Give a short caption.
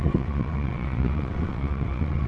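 Low, steady diesel engine drone from a harbour tug and the container ship it is working alongside, with a few brief gusts of wind buffeting the microphone and two sharp clicks.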